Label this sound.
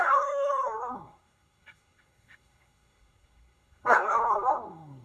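dog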